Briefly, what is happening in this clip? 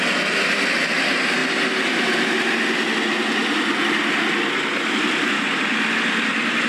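Road traffic at a roundabout: a city bus and cars running past, a steady mix of engine and road noise.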